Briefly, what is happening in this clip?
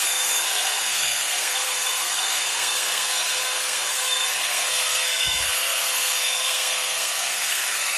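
Revlon One-Step hot-air brush dryer running on its high setting: a steady rush of blown air with a constant motor whine.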